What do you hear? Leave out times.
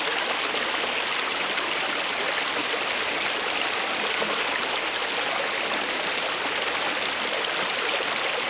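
A small, shallow stream of water running steadily over the ground, a constant rush of flowing water with no breaks.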